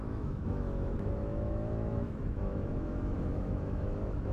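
Motorcycle engine running under way, its pitch rising and easing with the throttle, with a brief dip a little past the middle.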